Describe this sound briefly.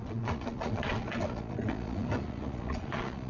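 A knife and metal tongs cutting through and pulling apart a rack of smoked, sauced pork ribs on a tray: a run of clicks, scrapes and taps.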